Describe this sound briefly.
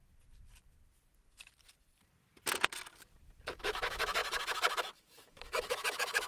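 Cordless drill driving screws into wooden boards.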